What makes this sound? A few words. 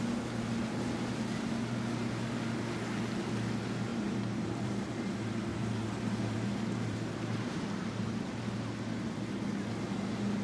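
motorboat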